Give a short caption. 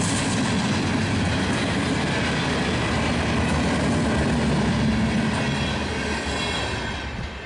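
A Canadian National freight train's loaded lumber and bulkhead flatcars rolling past over a road crossing, wheels running steadily on the rails.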